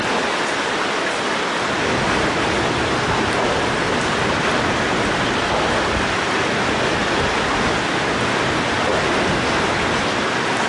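Heavy rain pouring down in a steady, even hiss, with a couple of brief faint knocks.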